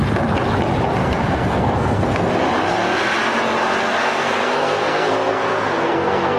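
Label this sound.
race car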